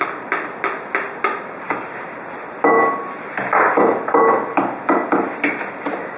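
A spatula knocking and scraping against a mixing bowl while stirring sugar and lemon zest: light, evenly spaced taps, about three a second, turning into harder knocks about two and a half seconds in, the bowl ringing briefly after the loudest ones.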